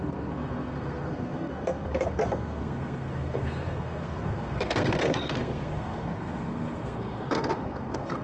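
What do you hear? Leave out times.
Gas-station and street traffic ambience, a steady vehicle hum, broken by scattered clicks and knocks.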